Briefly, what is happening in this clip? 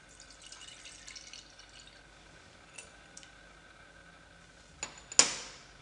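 Milk poured into a stainless steel pot, a faint splashing and trickling.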